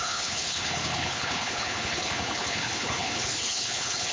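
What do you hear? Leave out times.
Engine-driven vertical bandsaw mill running steadily: a low, even engine pulse with the band blade's steady whine on top.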